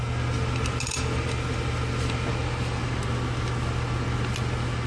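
A steady low hum, with a couple of faint light clicks of small screws being fitted to the top of a two-barrel carburetor.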